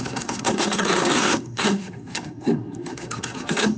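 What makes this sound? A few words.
cordless drill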